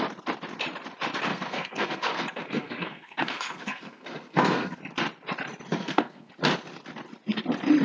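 Many small clicks and rustles from a congregation drinking from individual communion cups and setting them down.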